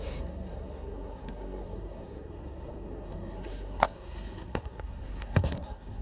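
Steady low hum inside a vehicle cabin, with three sharp clicks and knocks in the second half as a phone is handled.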